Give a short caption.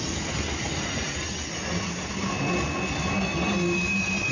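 Freight cars of a long mixed freight train rolling past close by: a steady rumble of steel wheels on rail, with high-pitched wheel squeal that comes and goes.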